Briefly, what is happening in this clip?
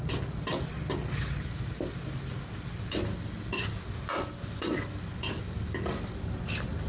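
Metal spatula stirring and scraping eggplant around a steel wok, with irregular sharp clinks against the pan, over a sizzle from the still-hot wok after the gas is turned off.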